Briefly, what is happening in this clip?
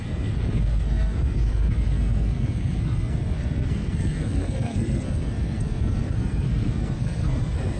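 Outdoor crowd and traffic ambience.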